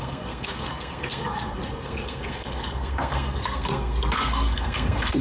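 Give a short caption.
Metal spoon and chopsticks clinking and scraping against ceramic bowls and plates during a meal, in scattered light clicks.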